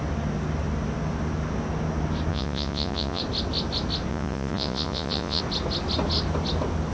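Wild chirping: two runs of quick, high, evenly spaced chirps, about five a second, each run about two seconds long, over a steady low hum.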